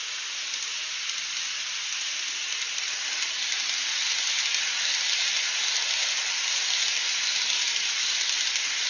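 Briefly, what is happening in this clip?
N-gauge model trains running on plastic viaduct track: a steady high-pitched whirring hiss of the small motors and wheels on rail.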